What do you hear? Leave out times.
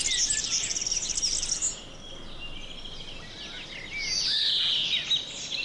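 Birdsong.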